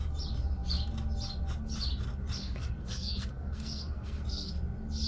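Short high-pitched chirps repeating about twice a second over a low steady hum, with a few faint clicks.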